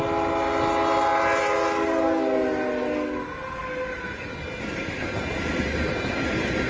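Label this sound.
freight train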